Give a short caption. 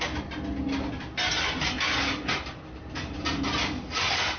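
Metal kitchenware clattering: several sharp metallic clinks and clanks.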